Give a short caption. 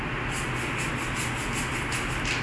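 A putty knife scraping across a wall in quick, evenly repeated strokes, with a couple of short pauses, over a steady low hum.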